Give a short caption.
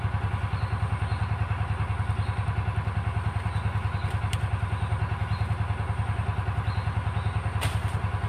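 Stationary diesel engine of an irrigation water pump for the rice fields, running steadily with a low, even throb that never changes.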